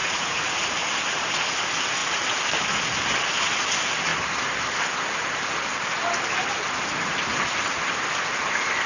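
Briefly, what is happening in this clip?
Heavy rain pouring steadily onto pavement and leaves, an even, unbroken hiss.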